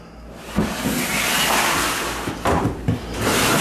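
Plastic snake tub sliding in a tub rack: a sharp click about a second in, a scraping slide, two knocks near the three-second mark, then another scraping slide.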